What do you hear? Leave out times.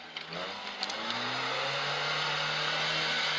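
Off-road 4x4 engines revving hard under load, the pitch climbing and falling as the throttle is worked and the wheels churn through mud and leaves.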